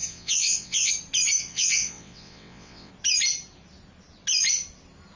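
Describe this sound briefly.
Lovebird calling: loud, short, high-pitched chirps given in quick runs of several notes.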